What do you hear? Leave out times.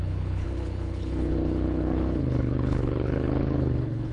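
Honda X-ADV 750's parallel-twin engine running under way, its pitch rising and falling with the throttle several times.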